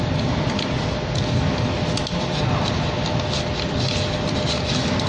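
Steady mechanical hum with a faint thin steady tone, and scattered light clicks and rustles as the label web is threaded through the labeling machine's rollers.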